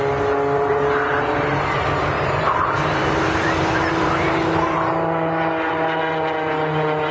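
Aerobatic biplane's piston engine and propeller running hard overhead, its pitch drifting and sliding down over the last few seconds as the plane dives and turns through its manoeuvres.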